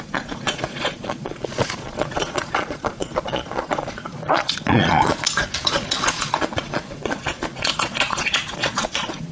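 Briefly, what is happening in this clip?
Close-miked chewing of saucy skewered food: a string of wet mouth clicks and smacks.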